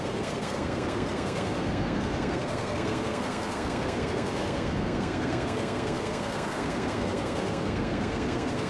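Loud, dense, heavily distorted wall of noise from many layered, effect-processed copies of one sound clip played at once, near clipping, with no clear tune or voice.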